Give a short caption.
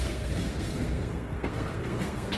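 Double-stack intermodal container train rolling past on its well cars: a steady low rumble of steel wheels on rail, with repeated clicks from the wheels and two stretches of louder hiss.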